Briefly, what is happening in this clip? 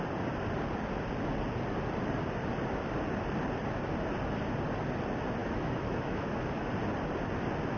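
Fast-flowing stream water rushing steadily.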